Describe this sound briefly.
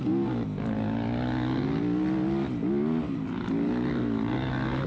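Dirt bike engine ridden along a trail, its pitch climbing and dropping over and over as the throttle opens and closes and the gears change.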